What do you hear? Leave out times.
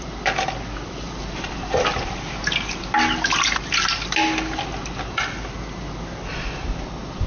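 Dark soy sauce poured from a bottle into a pressure-cooker pot of broth.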